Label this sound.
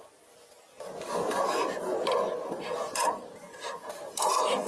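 rustling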